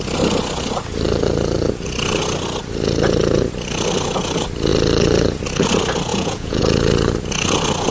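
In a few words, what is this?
cat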